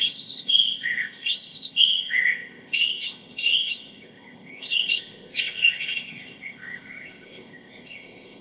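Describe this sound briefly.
Garden birds singing.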